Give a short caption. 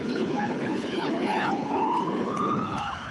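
Emergency vehicle siren sounding on the move.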